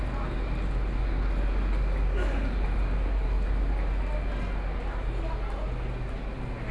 Hualien Station, Hualien City - soundwalk
Messages broadcast station, From the station platform, Via underground passage, Then out of the station, Binaural recordings, Zoom H4n+ Soundman OKM II